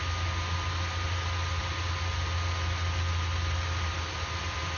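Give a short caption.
A small 12-volt fan cooling a resistor discharge bank's heatsink, running steadily with a low hum and a hiss.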